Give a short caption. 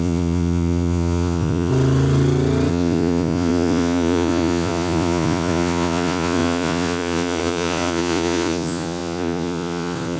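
Twin-turbo LSX-block V8 of a C5 Corvette drag car making a full-throttle pull on a chassis dyno, on about 9 pounds of boost.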